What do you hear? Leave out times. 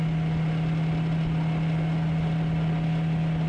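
Suzuki DT9.9S two-cylinder two-stroke outboard running steadily, pushing an aluminium boat along at speed; the motor was run in recently after ten years in storage.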